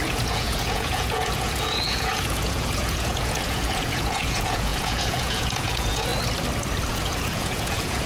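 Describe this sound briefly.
Knife scraping and tapping on a wooden cutting board as whole fish are cleaned.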